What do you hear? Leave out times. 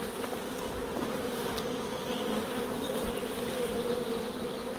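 Honeybees buzzing around an opened hive: a steady hum with single bees passing close and gliding in pitch. There are a few light knocks.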